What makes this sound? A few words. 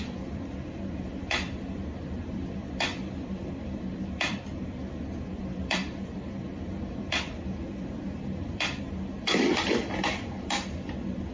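metronome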